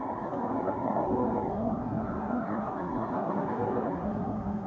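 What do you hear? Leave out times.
A passing road vehicle.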